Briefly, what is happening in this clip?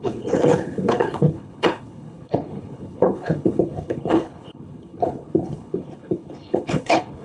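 A screwdriver clicking and scraping on the small metal hinge screws of a lacquered jewellery box, with irregular light knocks of wood and metal as the lid is handled and worked free.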